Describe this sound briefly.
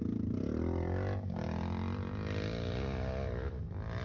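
Can-Am Maverick X3's turbocharged three-cylinder engine running steadily as the side-by-side drives down a dirt trail, heard from the cockpit.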